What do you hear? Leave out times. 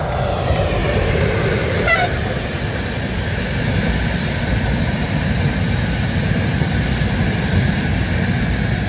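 Passenger train hauled by an ÖBB Class 1216 electric locomotive running past.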